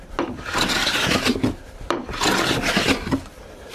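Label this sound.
hand plane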